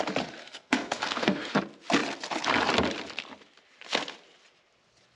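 Papers and plastic bags rustling and crackling as hands rummage through a basket of odds and ends, in irregular bursts that die down about four seconds in.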